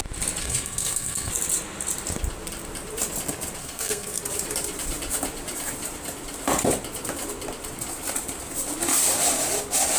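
Scissors cutting through a cardboard shipping box, with cardboard and packaging scraping, tearing and rustling as the box is opened. A sharp snap comes about seven seconds in, and louder rustling near the end as the product box is pulled out.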